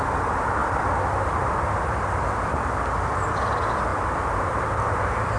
Contención Island Day 20 outer southwest - Walking to the sounds of Contención Island Day 20 Sunday January 24th
The Drive Moor Place Woodlands Oaklands Avenue Oaklands Grandstand Road Town Moor High Street Moor Crescent The Drive
A mix of ash hawthorn and oak
A robin moves through
the dense branches of the hawthorns
A tit calls one carrion crow
Bright sunshine bounces off frosted grass.
A plane takes off
four miles away and clearly audible
Walkers climb the hill
up and more circumspectly down